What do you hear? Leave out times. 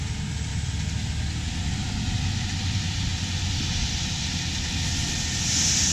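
A large farm tractor's diesel engine runs steadily under load while the grain cart's auger unloads corn into a truck.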